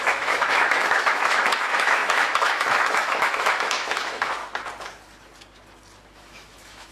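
Audience applauding, dying away after about five seconds.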